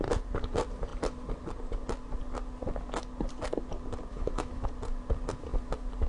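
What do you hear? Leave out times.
Biting and chewing chocolate-coated ice cream cakes: the hard chocolate shell cracks and crunches in a steady run of small sharp cracks.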